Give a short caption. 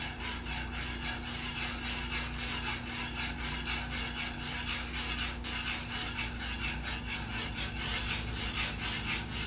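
A utensil scraping rapidly and steadily around a skillet, stirring cornstarch slurry into boiling brown gravy to thicken it. A steady low hum runs underneath.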